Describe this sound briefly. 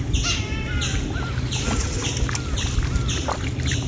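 Riverside ambience.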